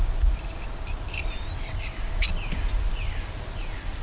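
Birds chirping in the background, a few short falling calls, over a steady low rumble. Several sharp clicks from a folding stainless-steel utensil multi-tool being handled and opened.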